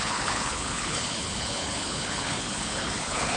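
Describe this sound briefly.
Handheld butane gas torch burning with a steady hiss, its flame held against charcoal briquettes to light them.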